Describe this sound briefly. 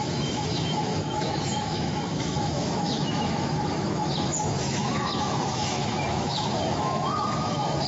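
Outdoor ambience of birds and insects.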